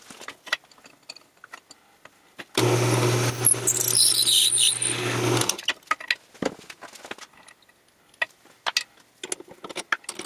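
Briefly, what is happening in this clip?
Metal pipe fittings and tools handled at a drill press: scattered clicks and clanks.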